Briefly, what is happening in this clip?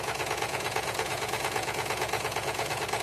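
Household electric sewing machine running at a steady speed, stitching a long seam through fleece blankets with a rapid, even needle rhythm.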